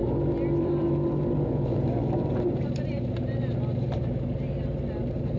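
Fishing boat's engine running with a steady low drone, heard from on deck. A steady held tone sounds over it for about two and a half seconds near the start.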